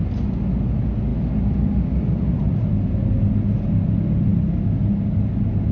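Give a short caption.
Scania OmniLink CK230UB city bus heard from the passenger cabin while driving: a steady engine and drivetrain rumble, with faint whine from the ZF 5HP504C automatic gearbox, under the loud noise of the air conditioning.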